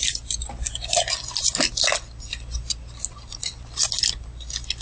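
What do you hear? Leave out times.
Aluminium foil crinkling and crackling as a sheet is handled and pressed down by hand onto a small cardboard-and-cup model.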